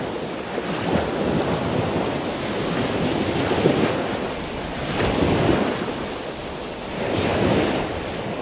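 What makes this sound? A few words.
ocean waves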